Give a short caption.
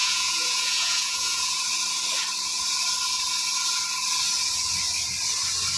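Gravity-feed compressed-air paint spray gun hissing steadily as it sprays paint onto a boat hull, with a thin steady whistle under the hiss.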